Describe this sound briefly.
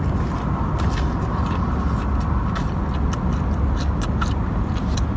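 Close-up chewing of crunchy fried fast food, with many small, sharp crunches scattered throughout, over a steady low rumble.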